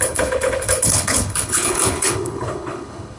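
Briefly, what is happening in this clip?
Irregular sharp clicks and light clatter of hands and a hand tool working stiff electrical wires into a plastic electrical box, pushing and bending the ground wire into place.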